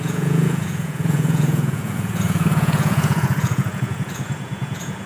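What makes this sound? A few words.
engine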